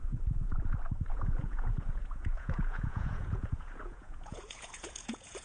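Stream water splashing and sloshing as a hooked trout thrashes at the surface and is brought to a landing net, with many low thumps. It is busiest over the first few seconds and quieter near the end.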